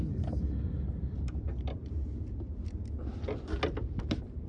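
Scattered light clicks and taps of hands handling the cooling-system fittings and plastic parts in a car's engine bay, over a steady low rumble.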